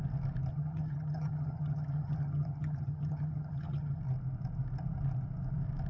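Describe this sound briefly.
Steady wind rush and tyre noise of a road bicycle riding at speed, picked up by its action camera.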